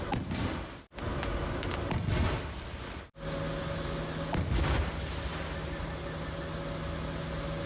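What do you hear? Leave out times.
Aerial firework shells bursting overhead: sharp bangs, many in quick succession, over a continuous rumbling crackle.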